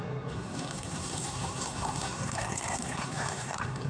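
Water poured from a jug onto sugar in a small stainless steel saucepan, splashing and trickling, starting about half a second in. It is the start of a simple sugar syrup of roughly equal parts sugar and water.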